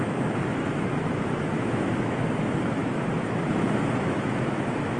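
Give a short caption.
River water flowing, a steady rush that does not let up.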